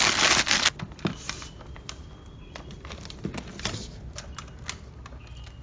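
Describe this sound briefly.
Plastic packaging crinkling and rustling as a new laptop is unwrapped from its plastic sleeve.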